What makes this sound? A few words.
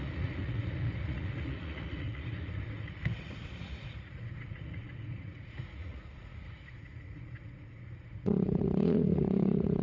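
dirt bike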